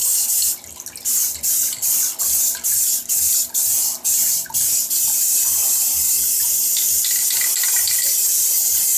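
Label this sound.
spray paint can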